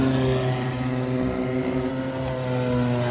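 Several Rotax Micro Max 125 cc two-stroke kart engines buzzing around the track together. Their engine notes sit at slightly different pitches and slowly fall and rise as the karts lift off and accelerate through the corners.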